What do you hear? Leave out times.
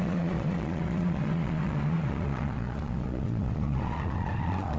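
Car engine running steadily as it drives through a tunnel, its note slowly dropping.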